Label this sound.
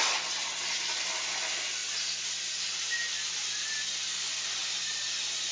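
whoosh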